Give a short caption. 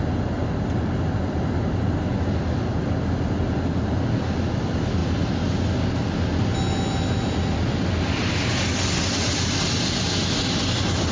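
Automatic car wash heard from inside the car: a steady low rumble of the wash machinery and water.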